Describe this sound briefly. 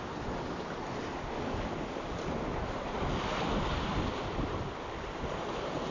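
Mediterranean sea waves washing against the shore, with wind buffeting the microphone in uneven low gusts.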